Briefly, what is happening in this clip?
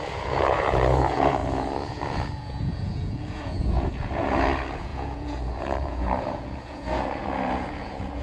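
Thunder Tiger Raptor E700 electric RC helicopter flying, with its main and tail rotors and motor running. The pitch keeps rising and falling as it manoeuvres.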